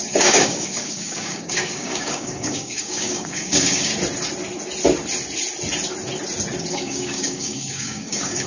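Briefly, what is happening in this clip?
Metal spoon and fork clinking and scraping against a plate a handful of times, with chewing and mouth sounds of eating in between.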